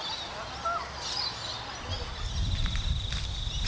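Birds calling, in short curved calls, with a low rumble like wind on the microphone starting about two-thirds in and a steady high buzzing trill setting in at the same time.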